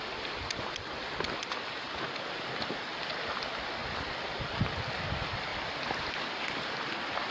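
Steady rushing of river rapids, with footsteps crunching on a gravel trail over it and a louder thump about four and a half seconds in.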